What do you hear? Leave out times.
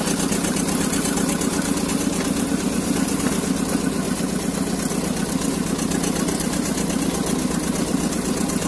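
Small narrow-gauge locomotive's engine running steadily, heard from on board as the locomotive travels along the track, with a fast, even firing beat.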